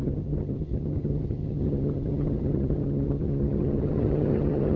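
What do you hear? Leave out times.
Wind from a hang glider's flight rushing over a wing-mounted camera's microphone: a loud, steady low rumble of buffeting air.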